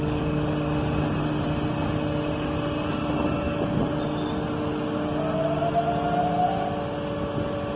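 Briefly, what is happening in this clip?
New York City Subway R160 train running into a station and slowing to a stop: steady wheel-on-rail rumble under the whine of its electric traction motors, several steady tones sounding together. The noise slowly fades as the train slows.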